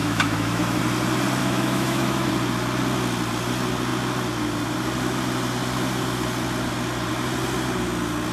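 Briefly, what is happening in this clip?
JCB 3DX backhoe loader's diesel engine running as the machine drives and levels soil.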